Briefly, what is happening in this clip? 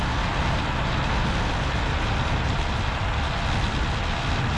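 Steady road noise of a vehicle driving along a city street, with a heavy, even low rumble and passing traffic.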